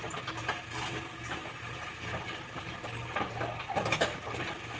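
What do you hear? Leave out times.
JCB 3DX backhoe loader's diesel engine running steadily as the backhoe digs, with repeated sharp clunks and rattles of stones knocked and dropped by the bucket.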